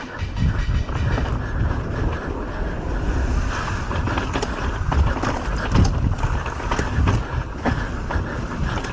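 Wind buffeting the microphone as a downhill mountain bike descends at speed, with a low rumble of tyres on rough ground and scattered knocks and rattles from the bike.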